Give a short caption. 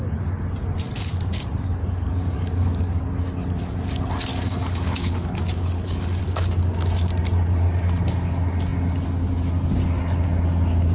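Dry leaves and twigs crackling as a dog noses and steps around a tree's base, over a steady low hum.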